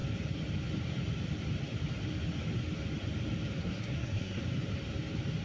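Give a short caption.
Steady in-flight cabin noise of an Embraer E195-E2 from a window seat: the Pratt & Whitney PW1900G geared turbofans and the airflow along the fuselage, a deep even rush with a faint steady hum.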